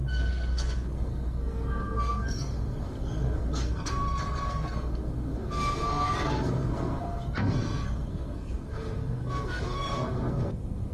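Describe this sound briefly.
Welger WSA 350 baler turned slowly by hand at its flywheel, its drive and knotter mechanism squeaking and creaking metal on metal in short repeated squeals, with a few sharp clicks.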